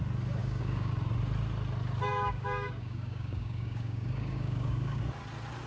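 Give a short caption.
Motorcycle engine running at low riding speed.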